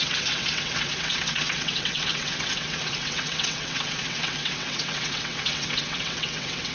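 Hot bacon fat sizzling with a steady stream of small irregular crackles, as it is poured from a skillet of fried bacon and jalapeños into a nonstick frying pan over a gas flame.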